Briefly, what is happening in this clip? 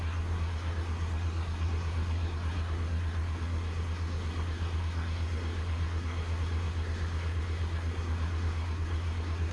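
Standing diesel commuter train idling with a steady low drone. Its air brakes give short bursts of hissing.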